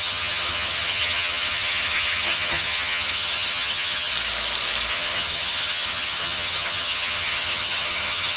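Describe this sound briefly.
Chicken pieces sizzling steadily as they brown in hot fat in an aluminium pot, with now and then a light scrape of the fork that turns them.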